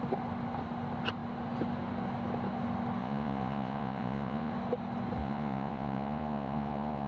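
Doha Metro train running underground, heard from inside the passenger cabin: a steady rumble of wheels and motors with a constant low hum.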